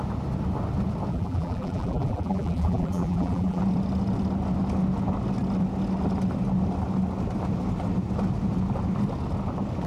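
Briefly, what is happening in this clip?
Steady drone of a car's engine and road noise heard from inside the cabin while driving.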